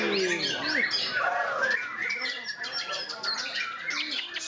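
White-rumped shamas singing in competition: a dense tangle of overlapping quick whistles, rapid trills and harsh chattering notes from several caged birds at once.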